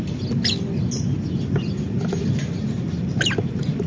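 Caged lovebirds giving a few short, high chirps and squeaks, the strongest a quick falling squeak about three and a half seconds in, over a steady low background hum.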